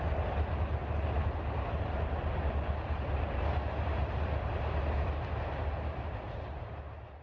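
Freight train rolling past: a loud, steady, deep rumble of the cars on the rails, fading out near the end.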